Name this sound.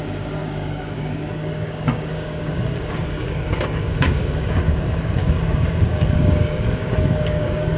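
diesel engine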